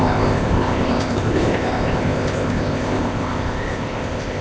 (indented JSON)
{
  "title": "Porto, Portugal - Guitarist in the street",
  "date": "2016-08-22 17:19:00",
  "description": "Man playing guitar in the street, Porto, Portugal, Zoom H6",
  "latitude": "41.14",
  "longitude": "-8.62",
  "altitude": "42",
  "timezone": "Europe/Lisbon"
}